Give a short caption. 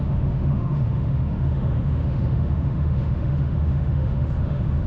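Ship's engines running with a steady low drone.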